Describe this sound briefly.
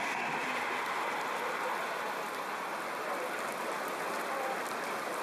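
Heavy rain pouring down steadily.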